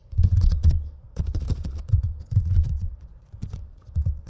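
Computer keyboard keys being typed: irregular, unhurried keystroke clicks as a short word is entered.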